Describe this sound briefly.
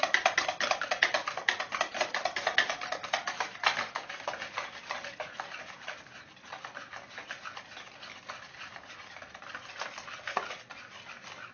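Wire whisk beating eggs and sugar in a plastic bowl: a fast, steady scraping and clicking of the wires against the bowl.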